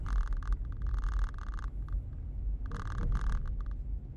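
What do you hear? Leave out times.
Road noise inside a moving car: a steady low rumble.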